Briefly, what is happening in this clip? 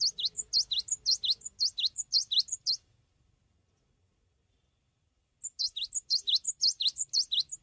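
Cinereous tit (gelatik batu) singing: three bursts of fast, repeated high notes, each note sweeping sharply downward.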